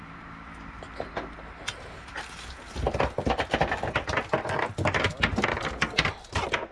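A small fish, just landed on a jig, flapping against the boat deck: a quick, irregular run of knocks and thuds starting about two and a half seconds in and stopping just before the end.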